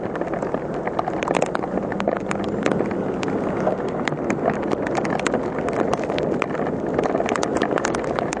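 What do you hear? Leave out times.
Heavy rain: raindrops striking the camera's housing as many sharp, irregular ticks over a steady hiss of downpour and traffic on the wet road.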